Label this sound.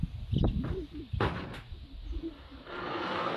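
ladder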